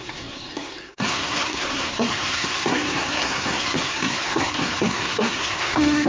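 Curry paste sizzling in hot oil in a non-stick wok while a wooden spatula stirs it, with a run of short knocks of the spatula against the pan. The sizzle starts abruptly about half a second in.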